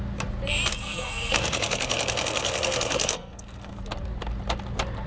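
Cordless impact wrench on a truck's front-wheel lug nut, snugging the nut back down. It spins up with a short high whine about half a second in, then hammers rapidly for about two seconds before stopping. A steady low hum runs underneath.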